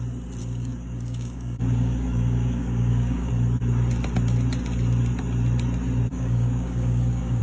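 A steady low mechanical hum that pulses about twice a second and gets louder about two seconds in. Midway, a few light clicks of a metal spoon as sauce is spooned onto fried chicken.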